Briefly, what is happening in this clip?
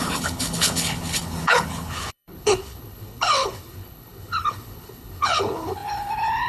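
French bulldog puppies barking over and over, short sharp barks at irregular intervals.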